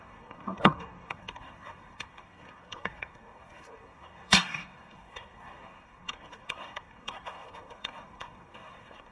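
Clicks, taps and scraping of a stick poking bread out of a manual metal meat grinder's perforated plate and cross blade, with two louder metal knocks, about half a second in and near the middle, the second the loudest.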